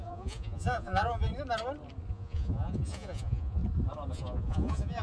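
Men talking, over a steady low rumble of wind on the microphone.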